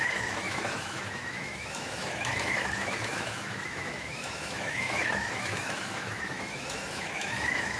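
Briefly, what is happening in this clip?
Slot cars running on a plastic slot track.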